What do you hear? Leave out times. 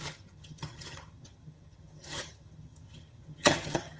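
Cardboard parcel being opened: a few short scratches as the packing tape on top is cut.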